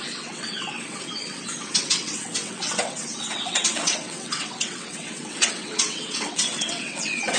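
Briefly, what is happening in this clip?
Birds calling in an aviary.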